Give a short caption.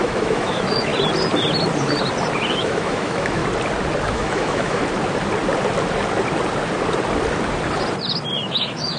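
Steady rush of a mountain stream and small waterfall, with rain falling on the pool.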